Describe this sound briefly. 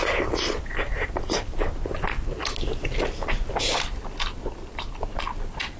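Close-miked eating: biting and chewing of braised octopus pieces, a dense run of small clicks and crunchy mouth sounds with a few louder bites along the way.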